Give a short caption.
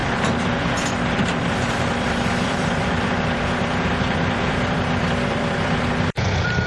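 Diesel heavy equipment (excavator and dump truck) running steadily.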